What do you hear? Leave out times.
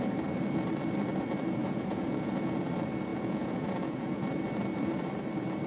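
Steady cabin noise of a Boeing 767-300ER's twin jet engines and rushing air during the climb, heard from inside the cabin.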